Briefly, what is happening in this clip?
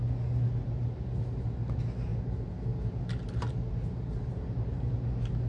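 HO scale model train set.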